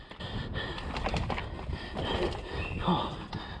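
Enduro mountain bike racing down a rocky, leaf-covered forest trail: a steady rush of tyre noise over dirt and stones, broken by frequent small knocks and rattles from the bike on the rocks.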